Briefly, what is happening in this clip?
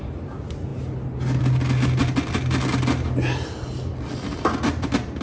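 Hands twisting a tight Motorcraft oil filter on a Ford 6.7L diesel through a shop rag, with no filter wrench.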